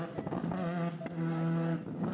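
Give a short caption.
Škoda Fabia R5 rally car's turbocharged four-cylinder engine running hard at high revs. Its pitch breaks and dips briefly a couple of times as it shifts gear, with a few sharp pops.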